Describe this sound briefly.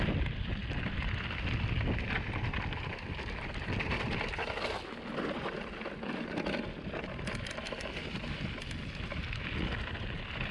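Mountain bike ridden over a loose gravel dirt track: tyres crunching on stones and the bike rattling, with wind rumbling on the camera's microphone.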